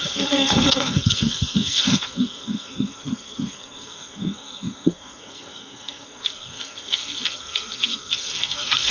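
Asian honey bees (Apis cerana) buzzing around an opened box hive, with short low buzzes as single bees fly past, over a steady high whine. A sharp click comes about half a second in.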